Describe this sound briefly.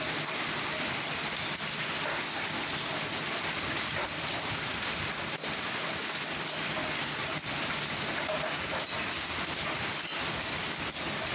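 Heavy rain mixed with hail pouring down steadily: a dense hiss of rain with many sharp ticks of hailstones striking surfaces throughout.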